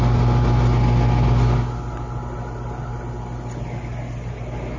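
Steady low electrical hum with machine-like noise, with a louder rushing noise over it that drops away about two seconds in.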